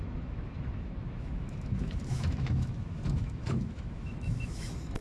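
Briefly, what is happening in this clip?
Steady wind rumble on the microphone in a small boat.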